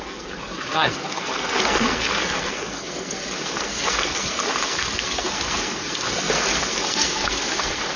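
Water splashing and sloshing irregularly as people wade through muddy water and work a large mesh sieve net along a grassy bank.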